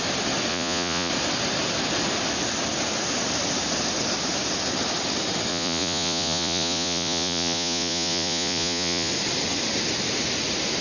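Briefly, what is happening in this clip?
Waterfall pouring into a narrow rock canyon.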